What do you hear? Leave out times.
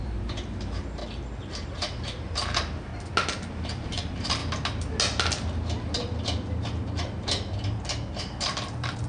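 Loosened steel lug nuts being spun off the wheel studs by hand and clinking together in the palm: many irregular small metallic clicks.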